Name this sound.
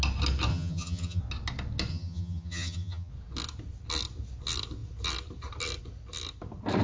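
ratchet wrench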